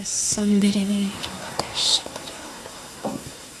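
A woman whispering softly into a handheld microphone, half-voiced and mostly in the first half, with sharp hissing s-sounds.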